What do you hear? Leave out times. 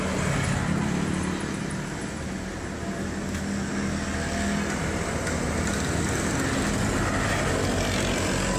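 Road traffic.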